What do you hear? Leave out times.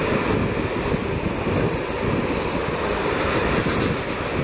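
A diesel freight locomotive comes up and passes.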